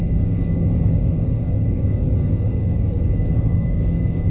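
Boeing 737-900's CFM56-7B jet engines during the climb after takeoff: a steady, loud low drone with a faint steady high tone above it.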